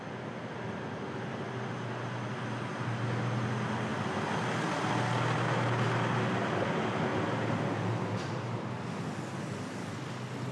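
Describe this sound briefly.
A motor vehicle drives past.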